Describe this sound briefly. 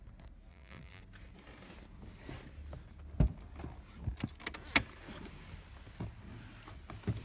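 Handling noise inside a car cabin: a string of sharp knocks and clicks.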